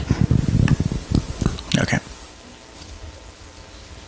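Microphone handling noise: low rumbling knocks and a few sharp clicks for about two seconds as a handheld microphone is handled, followed by faint room tone.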